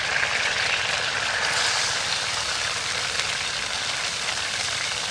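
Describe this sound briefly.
Red sauce frying in hot oil in a wok, a steady sizzle.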